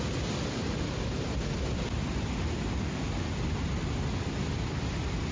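Loud, steady rush of a swollen mountain river in flash flood, its floodwater running high and fast.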